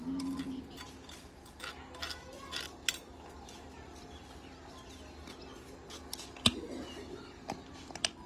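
Scattered light clicks and taps of plastic sauce bottles and the mixing bowl being handled, with the sharpest click about six and a half seconds in.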